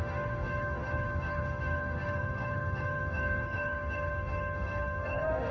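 Railroad grade-crossing bell ringing in a steady repeating rhythm as the crossing signals activate, over the low rumble of an approaching train. The train's multi-note horn sounds again about five seconds in.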